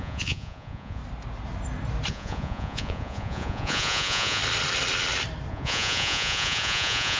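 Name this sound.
electric ratchet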